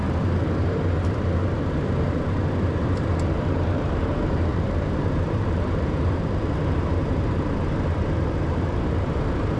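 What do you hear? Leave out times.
Steady cockpit noise of a Cessna Citation II jet in flight: the even hum of its twin Pratt & Whitney JT15D turbofans mixed with rushing airflow, unchanging throughout.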